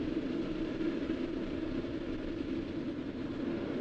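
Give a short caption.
Boeing 787-8 Dreamliner's jet engines running at taxi power: a steady low hum over a broad rush of noise.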